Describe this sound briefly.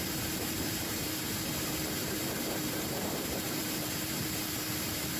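Cordless drill turning a hole saw as it cuts into a painted plastic car bumper.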